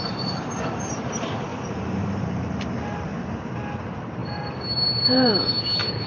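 Steady street traffic rumble and hiss. A thin high whine stops about half a second in and comes back about four and a half seconds in, and there is a brief vocal sound near the end.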